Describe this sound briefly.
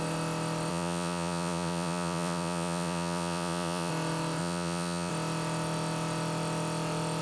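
Electric fuel pump running with a steady whine, pressurizing the fuel lines to a freshly fitted carburetor so they can be checked for leaks.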